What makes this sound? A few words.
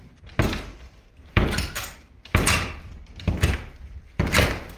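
wood impacts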